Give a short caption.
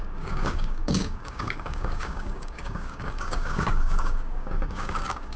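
Cardboard shipping case being opened and handled.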